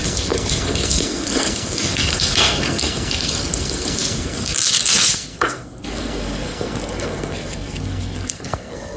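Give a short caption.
Close handling noise of hands fitting a leash string and leash to a surfboard.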